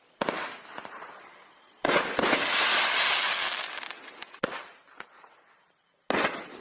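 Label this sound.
firework cake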